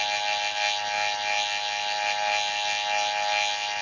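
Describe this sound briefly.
A 10x22 metal lathe milling with a boring bar in its spinning chuck as a fly cutter. The bar takes a steady interrupted cut across a metal workpiece clamped to the cross slide, giving a continuous rapid chatter over a steady whine. Each turn the cutter strikes the metal, which hammers the lathe.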